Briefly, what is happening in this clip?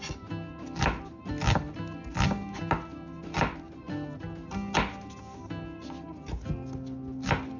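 Chef's knife slicing red onions on a plastic cutting board: about a dozen sharp knocks of the blade striking the board, unevenly spaced, a few much louder than the rest.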